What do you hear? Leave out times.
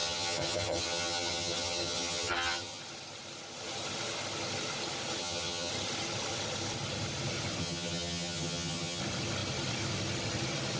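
Sliced pork sizzling in hot oil in a frying pan, stirred with a wooden spatula, with a few sharp clicks.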